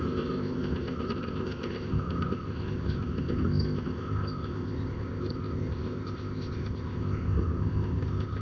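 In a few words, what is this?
reversing alarm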